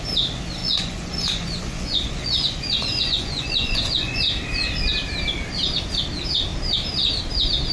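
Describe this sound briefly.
Birds chirping without a break.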